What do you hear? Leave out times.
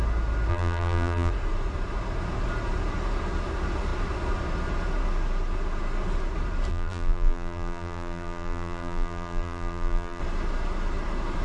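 Steady rumble of a double-decker bus driving, heard from inside on the upper deck: drivetrain and road noise with a heavy low end.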